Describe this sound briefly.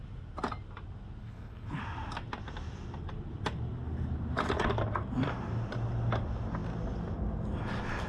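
Scattered metallic clicks and knocks as motorcycle rear-wheel parts and chain are handled during wheel removal.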